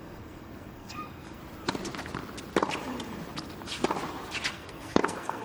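Tennis ball struck by racquets in a hard-court rally: a series of sharp pocks about a second apart, starting about one and a half seconds in, over a quiet crowd.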